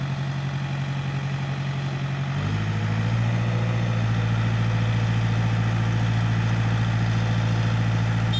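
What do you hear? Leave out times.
Diesel engine of a Schwing Stetter SLM 2200 self-loading concrete mixer running steadily while its hydraulic loading bucket works.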